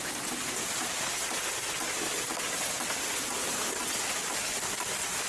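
Steady rain falling on foliage and wooden surfaces, with many separate drops ticking close by.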